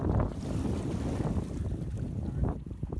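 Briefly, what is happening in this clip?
Wind buffeting the microphone aboard a trolling boat.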